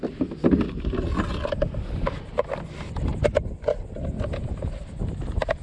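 Wind buffeting the action camera's microphone, with a scattering of short, sharp knocks and clicks over the middle and latter part.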